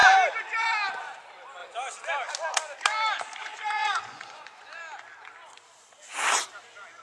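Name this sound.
shouting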